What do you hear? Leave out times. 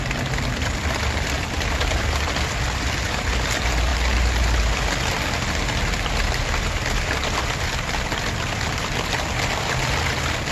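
Steady rain falling: a constant hiss flecked with the ticks of individual drops, over a low rumble.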